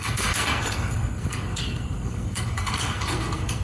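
Metal wire kennel gate and its latch rattling and clanking as it is handled, with a cluster of clicks about half a second in and more around three seconds.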